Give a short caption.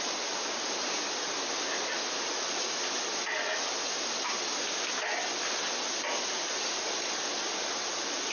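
Kitchen clatter: scattered sharp clinks and knocks of pots and utensils being handled, some ringing briefly.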